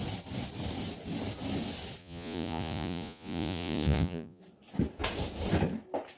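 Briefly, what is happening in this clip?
Paint roller on an extension pole being rolled over a wall in irregular back-and-forth strokes, with short pauses and a few louder knocks.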